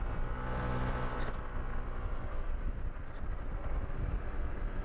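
Motorcycle engine running under load on a steep uphill climb, with wind buffeting the microphone.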